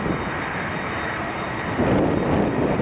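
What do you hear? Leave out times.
Boeing 747 jet engines at takeoff power as the airliner climbs out: a steady, low, rumbling rush of jet noise. It eases slightly.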